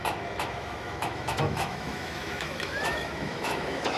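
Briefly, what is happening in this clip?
1959 Willys truck rolling along, its body and old running gear rattling and clanking in irregular knocks over a steady low rumble.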